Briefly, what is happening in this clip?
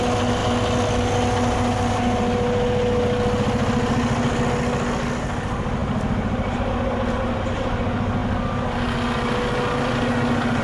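Freightliner 122SD truck's diesel engine idling steadily, heard from inside the cab.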